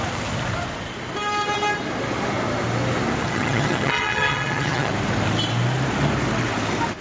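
Street traffic on a wet road: a steady wash of engines and tyres, with a vehicle horn tooting briefly about one and a half seconds in and again about four seconds in.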